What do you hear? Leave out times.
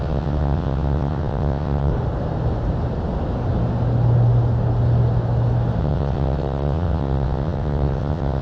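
A steady low motor hum over a dull rumble.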